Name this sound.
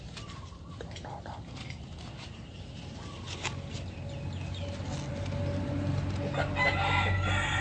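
rooster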